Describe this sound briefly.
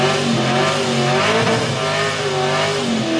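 Race car's engine revving hard through a long burnout, held high with its pitch wavering up and down as the throttle is worked, while the rear tyre spins and smokes on the pavement.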